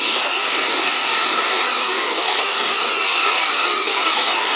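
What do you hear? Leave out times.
A freight train of container wagons hauled by an EF210 electric locomotive passes at high speed.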